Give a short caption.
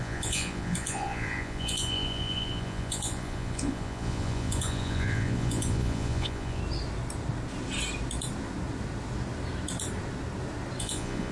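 Computer mouse clicking, faint single clicks at uneven intervals, each one dropping a point on the map, over a low steady background hiss.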